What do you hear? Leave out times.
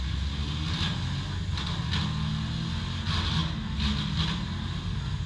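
V8 demolition derby cars' engines running hard together.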